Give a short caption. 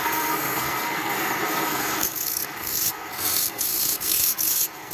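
Turning chisel scraping and cutting a wooden fishing-reel ring spinning on a lathe: a steady rasping of wood.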